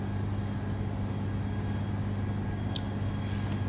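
A steady low hum from a machine running in the room, with one faint click about three seconds in.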